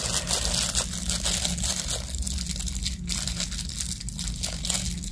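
Small clear plastic bag of metal earring hooks crinkling and crackling as it is handled, the crackles thinning out near the end.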